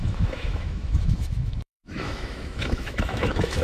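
Outdoor wind and camera-handling noise with scattered light knocks and rustles, broken by a brief drop to total silence about halfway through.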